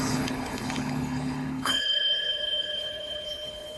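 A single bell-like chime struck about two seconds in, ringing on one clear tone with higher overtones and slowly fading away. Before it, a steady outdoor hiss with a low hum.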